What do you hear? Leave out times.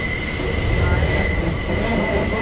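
R68-series New York City subway train running on the D line.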